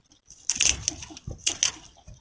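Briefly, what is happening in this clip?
Fruit being peeled and broken apart by hand: scattered crisp snaps, crackles and tearing of the skin and flesh.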